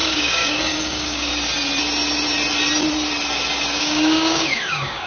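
Sliding compound miter saw running and cutting a mitre through a wooden board, a steady motor whine. Near the end the trigger is released and the motor winds down with a falling pitch.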